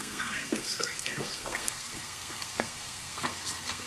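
Battered insects deep-frying in hot oil in a small electric deep fryer: a steady sizzle with scattered crackles and pops.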